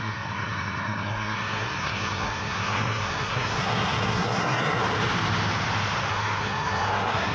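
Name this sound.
engine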